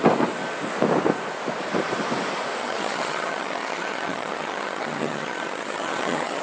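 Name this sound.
reversing alarm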